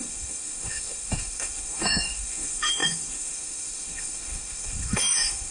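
Hammer blows on steel in stone splitting, about four separate strikes, each with a short metallic ring; the last one, near the end, is the loudest.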